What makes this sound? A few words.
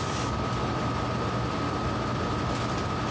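room tone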